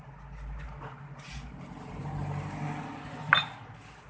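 A motor vehicle's engine running, loudest about two to three seconds in, with a single sharp click about three and a half seconds in.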